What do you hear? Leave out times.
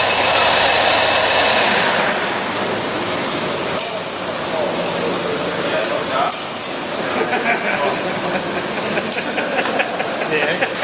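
Large diesel engine running loudly on a test stand.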